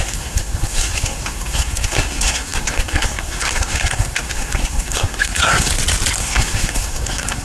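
Wild boar feeding on the ground: irregular crunching and clicking of chewing and rooting, with one louder, longer sound about five and a half seconds in.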